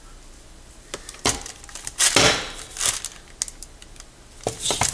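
A plastic action figure being handled and stood up on a tabletop: a few sharp clicks and knocks from its joints and its feet against the table, the loudest about two and a half seconds in, with a few lighter clicks near the end.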